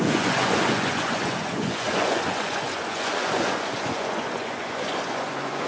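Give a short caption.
Wind rushing over the camera microphone, with small waves washing onto a sand beach.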